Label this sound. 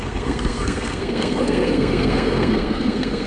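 kayak wash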